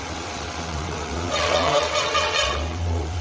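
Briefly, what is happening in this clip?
Steady low rumble of road traffic.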